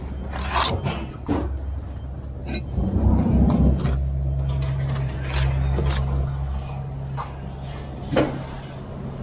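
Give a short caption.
Bricklaying close up: a steel trowel scraping mortar and bricks being knocked into place, with sharp taps and knocks scattered through. Under it runs a steady low engine hum.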